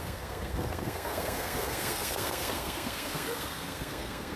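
Hunslet 2-6-2T narrow-gauge steam tank locomotive moving slowly at close range: a steady rushing hiss, stronger about two seconds in, with a few faint knocks.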